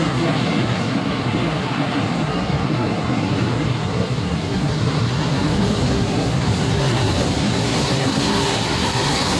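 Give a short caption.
Vintage farm tractors' diesel engines running steadily as a procession of tractors drives past one after another, the sound swelling as each nears and passes close.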